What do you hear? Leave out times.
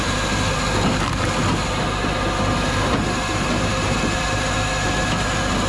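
Tractor-driven firewood processor running steadily: a continuous machine drone with a whine of several steady tones, and irregular knocks and clatter from logs and split wood.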